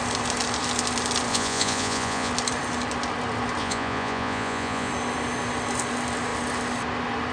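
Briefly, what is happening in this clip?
Butter melting and sizzling with light crackles in a nonstick frying pan as pandesal rolls are set into it, over the induction cooktop's steady low hum.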